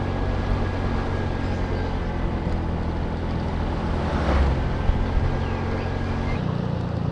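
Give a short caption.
Small automatic scooter engine running steadily at riding speed, with wind and road noise on the helmet microphone.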